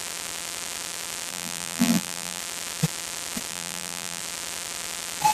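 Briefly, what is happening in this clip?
Steady faint hiss and hum of a recording's background noise, with a few soft clicks.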